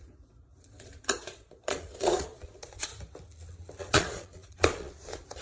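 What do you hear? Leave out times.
Cardboard shipping box being handled and its packing tape cut open with a knife: a string of sharp taps, clicks and scrapes on the cardboard.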